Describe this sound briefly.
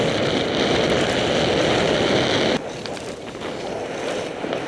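Wind buffeting an action camera's microphone while its wearer slides fast down a snowy piste, mixed with the rushing hiss of edges carving the snow. The noise is steady and loud.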